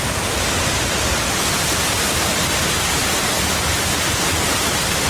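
Twin waterfall plunging into a pool: a steady, even rush of falling water with a low rumble underneath, starting abruptly just after the start.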